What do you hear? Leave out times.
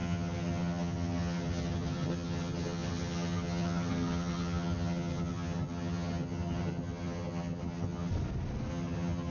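Quad bike (ATV) engine running under way, its pitch rising and falling with the throttle.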